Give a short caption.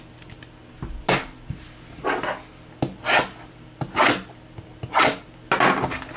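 Cellophane shrink wrap on a sealed trading-card box being slit with a utility knife and torn away.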